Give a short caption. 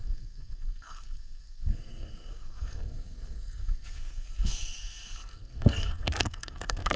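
Scuba divers breathing through regulators in the water: short hissing inhalations and irregular gurgling bursts of exhaled bubbles.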